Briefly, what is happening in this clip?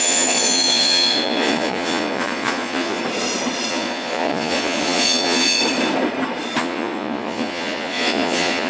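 SBB double-deck passenger train moving along curved station tracks, its wheels squealing against the rails in repeated high-pitched bouts over a steady low running hum.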